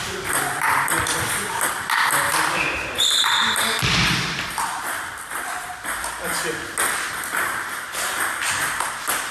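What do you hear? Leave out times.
Table tennis rallies: the ball clicking off the bats and the table in quick, irregular clicks.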